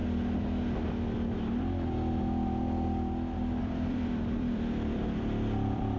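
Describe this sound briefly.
Side-by-side UTV engine running under way.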